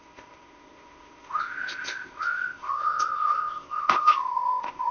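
A man whistling a few long held notes that step down in pitch, starting about one and a half seconds in. A sharp click sounds midway through.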